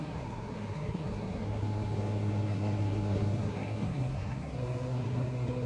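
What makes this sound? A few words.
truck engine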